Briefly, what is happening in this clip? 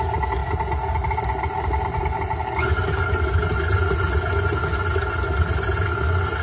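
KitchenAid stand mixer running steadily, its paddle beating softened butter and brown sugar in a steel bowl.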